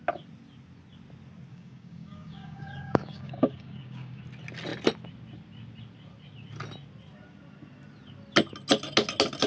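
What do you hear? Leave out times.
Rapid clicking and knocking of wood against the metal tang as a drilled wooden handle block is worked onto a machete's tang.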